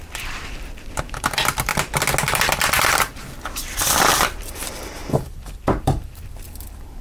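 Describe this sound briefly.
A deck of oracle cards being shuffled by hand.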